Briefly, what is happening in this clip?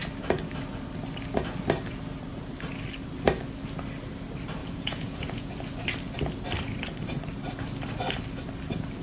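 A cat licking from a bowl: faint, irregular wet clicks of its tongue, over a steady low hum.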